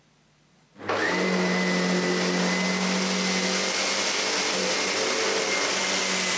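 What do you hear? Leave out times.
Sebo K3 Premium Eco cylinder vacuum cleaner.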